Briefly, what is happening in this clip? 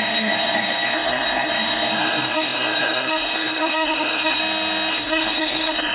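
Proxxon MF70 mill's small spindle motor running with a steady high whine made of several tones while it mills 4 mm plywood under CNC control.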